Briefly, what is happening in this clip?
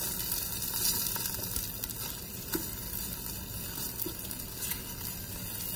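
Hot chicken wings sizzling in a Ninja Foodi air fryer basket mid-cook, while metal tongs turn them over, with a few sharp clicks of the tongs against the basket.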